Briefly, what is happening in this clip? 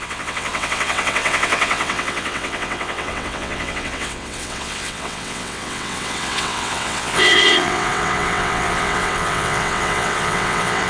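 Road traffic.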